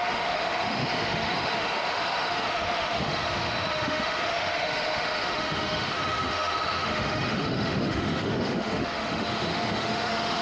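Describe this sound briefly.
Airbus A330 airliner's jet engines running as it taxis past at close range, a steady whine over a dense rush of engine noise.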